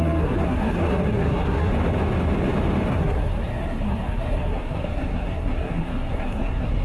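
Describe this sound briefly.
Steady rushing cockpit noise of a KC-10 Extender in flight: airflow and engine noise on the flight deck.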